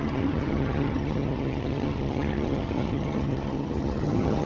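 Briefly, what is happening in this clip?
Steady rush of wind and tyre noise from a bicycle riding along an asphalt road, with a faint steady hum.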